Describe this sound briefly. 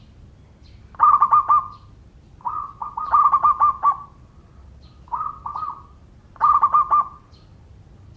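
Zebra dove (perkutut) cooing in phrases of fast, pulsing trilled notes.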